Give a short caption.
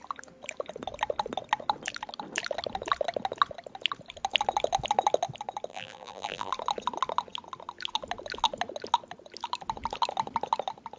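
Wet ASMR mouth sounds made close into the microphone with a hand cupped over the mouth.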